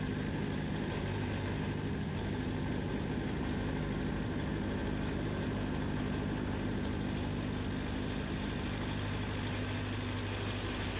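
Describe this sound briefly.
Combine harvester's diesel engine running steadily, heard close to its exhaust on top of the machine.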